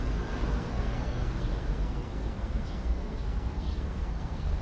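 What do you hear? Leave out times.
City street ambience.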